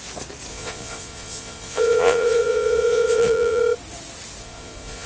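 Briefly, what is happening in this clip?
Phone's ringback tone for an outgoing video call, heard faintly.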